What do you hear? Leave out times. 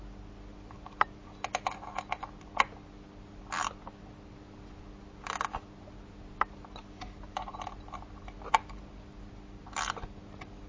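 Hand socket ratchet clicking and metal tools clinking in scattered short clusters while working a bolt on the pulley, over a steady low hum.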